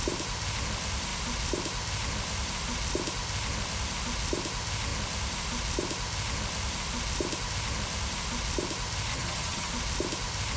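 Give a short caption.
Curry boiling in an iron kadai.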